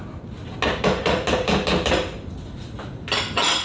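Dishes being handled on a kitchen counter: a small glass bowl and a mixing bowl knocking and clinking, with a run of light knocks in the first half and a louder clatter near the end.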